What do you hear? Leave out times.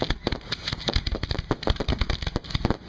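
Fireworks display firing shells and comets in quick succession, a dense, unbroken run of bangs and crackles with no pause.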